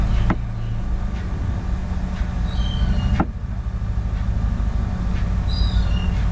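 Steady low background hum with a few faint clicks and several short, high chirps that fall in pitch, about two and a half seconds in and again about five and a half seconds in.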